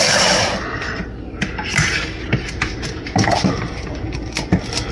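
Ninja food chopper's motor running on a bowl of crushed Doritos, then stopping and spinning down within the first second. Scattered sharp plastic clicks and knocks follow as the motor head is handled on the bowl.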